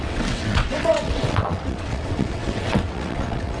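A backpack being slipped off the shoulders and set down on a table: straps and fabric handled, with two sharp knocks, the louder one about three seconds in as the bag comes down.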